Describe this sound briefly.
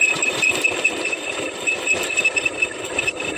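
Metal lathe running with the welded clevis end of an excavator hydraulic shaft spinning in it, giving a steady high whine over a light rattling clatter.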